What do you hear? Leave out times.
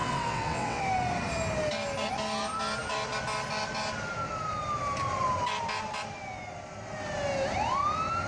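Fire engine siren wailing.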